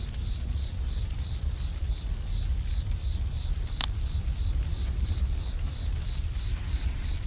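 Crickets chirping steadily, about five chirps a second, over a low rumble, with one sharp crack about four seconds in.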